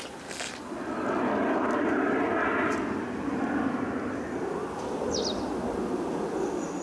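Heavy diesel construction machinery running: a rushing engine noise that swells about a second in, then holds steady a little quieter.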